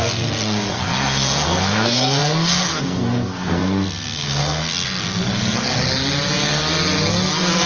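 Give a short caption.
Several figure-8 race cars' engines revving and easing off as they race around the track, their pitches rising and falling over one another.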